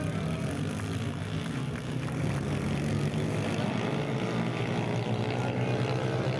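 Racing car engine running at a steady speed, a loud low drone that holds its pitch.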